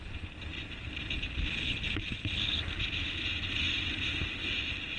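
Riding noise from a bicycle on a city street: steady low rumble with a high hiss over it, and two sharp knocks about a third of a second apart, a little past two seconds in.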